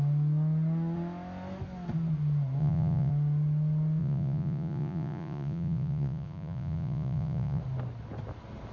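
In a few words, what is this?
car engine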